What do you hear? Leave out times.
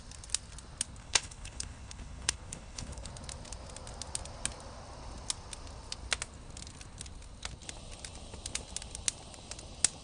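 Wood fire crackling in a metal fire pit, with frequent sharp pops over a low steady rumble.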